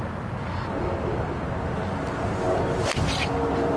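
A golf shot: a club strikes the ball once about three seconds in, a single sharp crack, over a steady low background rumble.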